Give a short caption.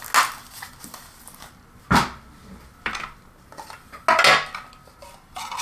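Hands opening a boxed set of hockey cards: cardboard and packaging rustling and tearing, with irregular sharp clicks and knocks as the box, a plastic card case and the cards are handled.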